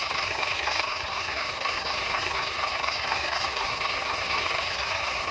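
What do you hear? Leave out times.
Weichai WP10 inline-six diesel truck engine running steadily at idle, freshly started after a top overhaul with the cylinder head refitted.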